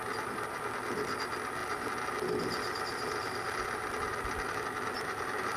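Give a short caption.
Paulimot PM190-V bench lathe running with the chuck spinning, a steady machine sound with a thin high whine, as the tool turns the rounded corners of a steel part.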